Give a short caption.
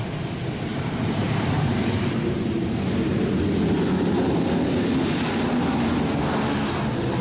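Jet airliners landing on a wet runway.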